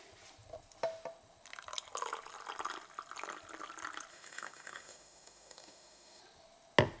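Hot water poured from a metal saucepan into a plastic tumbler over a tea bag: a splashing trickle lasting about three seconds. Near the end, two sharp knocks on the hard counter.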